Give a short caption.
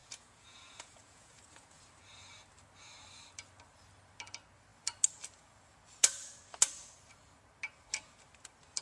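Torque wrench ratcheting on the steel coupling bolts of a vertical multistage pump's shaft coupling as they are torqued down. It gives irregular sharp clicks, with a few much louder clicks standing out.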